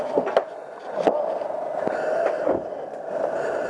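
A steady droning hum throughout, with a few sharp knocks and scraping of firefighting gear against metal, two knocks coming in the first second and a half.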